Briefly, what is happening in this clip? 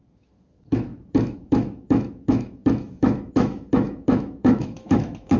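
Aerosol spray hissing in a few bursts onto the rusty press parts.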